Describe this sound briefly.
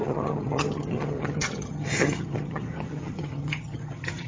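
Close-miked eating of crispy spicy fried chicken and rice by hand: crunchy bites, chewing and wet mouth sounds, with food being handled.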